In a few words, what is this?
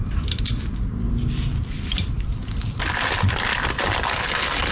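plastic bag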